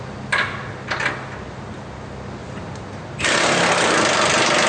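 Impact wrench hammering on the rear leaf-spring hardware, starting about three and a half seconds in and running on steadily, after a couple of light metal clinks.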